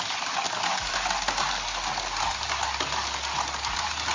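Two small battery-powered remote-control toy cars running through a clear plastic tube track: a steady high whir from their little electric motors, with fast rattling and ticking as they run against the tube walls.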